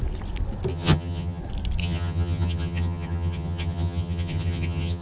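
Light scattered clicks and rustling from a freshly caught fish being handled on the fishing line, with one sharper click about a second in.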